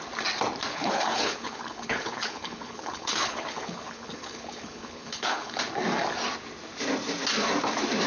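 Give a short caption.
A large pot of soft-cooked onion base gravy being stirred by hand: wet churning and sloshing of the soggy vegetables and liquid, with scattered knocks of the stirring utensil against the metal pot.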